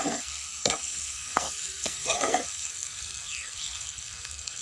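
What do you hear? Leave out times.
Pork and colocasia sizzling as they stir-fry in a kadai over a wood fire, a steady hiss.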